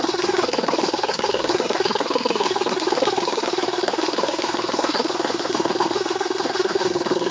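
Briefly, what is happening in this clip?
1990 KTM LC4 600 single-cylinder four-stroke motorcycle engine running at a steady idle with its silencer removed, on its first run after at least two years unused.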